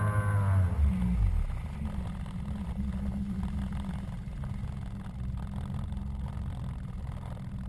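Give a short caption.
Kawasaki 1100 ZXi jet ski's three-cylinder two-stroke engine running steadily under tow load.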